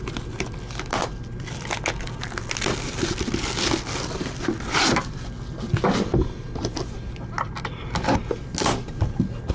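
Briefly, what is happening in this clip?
Cardboard trading-card hobby boxes handled on a table: irregular knocks, taps and clicks as the boxes and their lids are opened, moved and set down.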